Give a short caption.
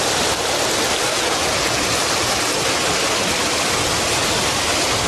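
Shallow river water rushing over a stony bed in fast riffles: a steady, even rushing.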